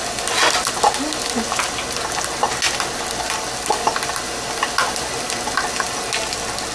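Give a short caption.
An egg frying in olive oil inside a bell pepper ring in a fry pan: a soft, steady sizzle with irregular sharp pops of spitting oil, the white just starting to set.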